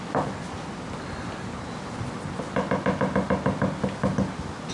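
Steel serving plate tapped to shake biryani off onto a banana leaf: one light knock about a third of a second in, then a quick run of about a dozen light knocks, roughly seven a second, over a second and a half.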